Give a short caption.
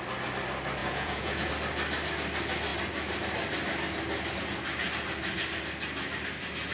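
Narrow-gauge Darjeeling Himalayan Railway diesel locomotive running steadily as it hauls its coaches past.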